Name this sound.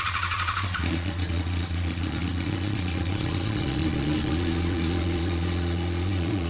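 motorcycle engine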